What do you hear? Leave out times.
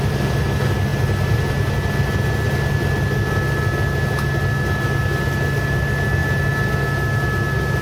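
Helicopter heard from inside the cabin on its landing approach.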